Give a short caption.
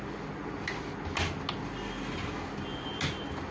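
Irregular plastic clicks, snaps and knocks as hands pry loose the bottom cover of a Lenovo ThinkPad T580 laptop, in scattered clusters over a steady low hum.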